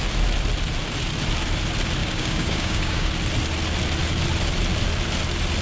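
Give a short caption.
Heavy rain falling on a car, heard from inside the cabin while driving, mixed with steady tyre noise on the flooded road.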